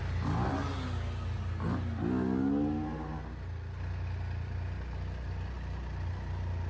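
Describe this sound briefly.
Triumph Tiger three-cylinder motorcycle engine idling steadily.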